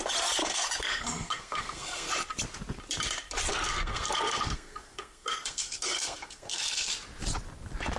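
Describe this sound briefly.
Metal scraping and clinking against a spoked motorcycle wheel rim as a stiff old tire's bead is worked off by hand.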